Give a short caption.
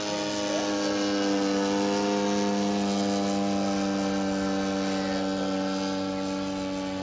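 Radio-controlled Ziroli Fokker Dr.1 triplane's Quadra 35 single-cylinder two-stroke gas engine running steadily in flight.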